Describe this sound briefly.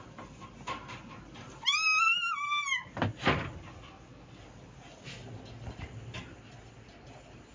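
A puppy whining.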